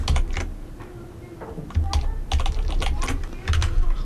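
Computer keyboard keystrokes: a few key presses at the start, a pause, then a quicker run of typing from about two seconds in.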